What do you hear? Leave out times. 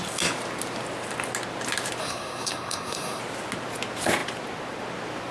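Hands peeling adhesive tape and handling a laptop LCD panel and its flat cable: scattered light clicks, taps and crinkles of plastic and tape.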